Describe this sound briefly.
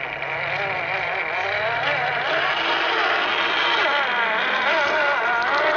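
Brushed electric motor and gearbox of a Tamiya High-Lift F-350 scale rock crawler whining as it crawls over rocks, the pitch wavering up and down as the throttle is worked. It grows louder as the truck comes up to and past the microphone.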